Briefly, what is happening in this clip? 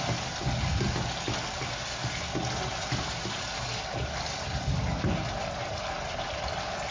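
Curry paste frying in oil with a splash of water in a nonstick pan, sizzling steadily while a wooden spatula stirs it, scraping and tapping the pan now and then.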